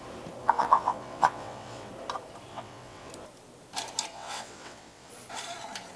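A few sharp clicks and knocks of parts being handled in the engine bay about a second in, then two short rustles as a shop rag wipes the engine oil dipstick.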